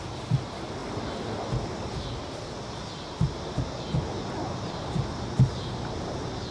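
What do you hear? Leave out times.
Steady outdoor background noise broken by about nine soft, low thumps at irregular intervals.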